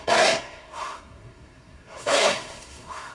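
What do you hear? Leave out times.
A Morgan stallion and a person blowing back and forth at each other in play.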